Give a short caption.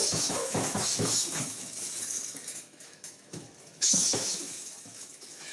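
Punches landing on a hanging heavy punching bag.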